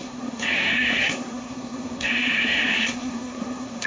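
Amateur radio transceiver on the 6-metre band: two short bursts of receiver hiss, each under a second, switching in and out with a click. A faint steady hum runs underneath.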